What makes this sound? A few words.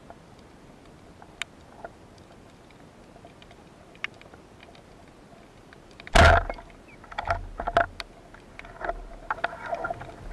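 speargun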